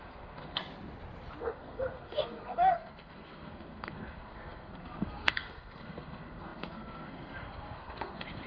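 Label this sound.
voices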